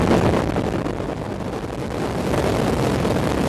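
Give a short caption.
Engine of a Kawasaki 250cc sport bike running at speed, mixed with wind rushing over the microphone.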